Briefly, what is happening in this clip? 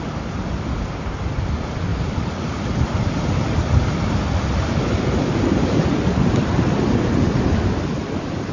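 Atlantic swell breaking against sea cliffs.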